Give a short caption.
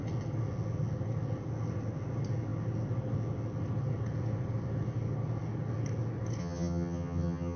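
Small metallic clicks and jingles of a split ring and treble hook being worked onto a fishing lure with split-ring pliers.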